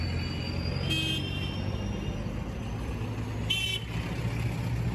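Busy road traffic: a steady low engine hum, with two short vehicle horn toots, one just over half a second in and a briefer one about three and a half seconds in.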